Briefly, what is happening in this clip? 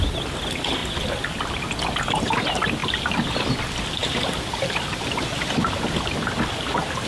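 Canoe paddling: water trickling and dripping off the wooden paddle blade with small splashes and ticks at each stroke, and a few low thumps against the cedar-strip hull.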